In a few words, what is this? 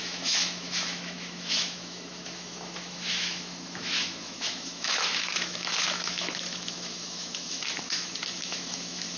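plastic packaging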